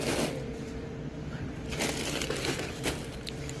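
Crinkling plastic of a large multipack bag of chips being handled, in bursts near the start and again about halfway through, with a sharp click a little after three seconds, over a steady faint hum.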